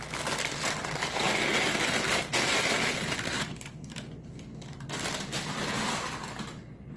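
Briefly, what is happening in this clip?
Hands handling and opening a small cardboard box, with scattered scrapes and rustles.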